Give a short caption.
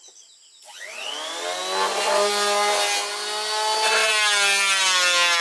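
Electric hand planer running and shaving a wooden board.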